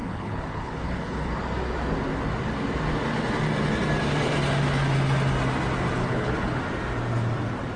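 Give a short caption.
Street traffic.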